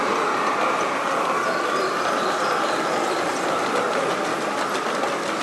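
O gauge (7mm scale) model trains running along the layout's track, a steady rolling noise of wheels on rail with a mechanical rattle, as two trains pass each other.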